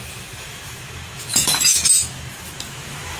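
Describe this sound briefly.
Metal clinking from a valve spring compressor working on a Hero Pleasure scooter's cylinder head as the valve springs, cone washers and cotter locks are fitted.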